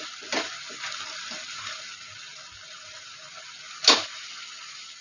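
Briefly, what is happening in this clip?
Sweet-soy stir-fry of kikil and tofu sizzling in a non-stick wok while a wooden spatula stirs it, scraping and tapping the pan a dozen or so times.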